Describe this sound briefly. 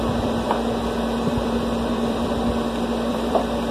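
A steady, even hum under constant room noise, with a few faint clicks.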